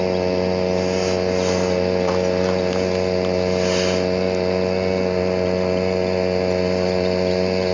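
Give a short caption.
Steady electrical hum made of several unchanging tones, with a few brief soft swishes.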